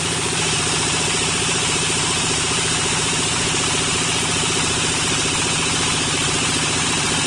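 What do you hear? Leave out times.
Sawmill band saw running steadily, its blade ripping lengthwise through a log on the carriage, with a constant machine hum under the cutting noise.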